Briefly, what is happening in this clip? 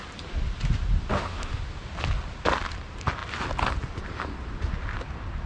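Footsteps on dirt ground and the rustle of a handheld camera being carried.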